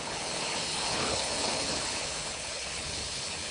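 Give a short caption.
Voortman V633 beam drilling and milling machine cutting a steel beam with its spindles, heard as a dense, high hissing machine noise.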